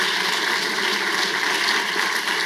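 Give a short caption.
An audience applauding steadily to welcome a speaker to the lectern.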